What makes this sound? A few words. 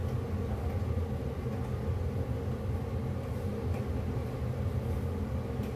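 kitchen machinery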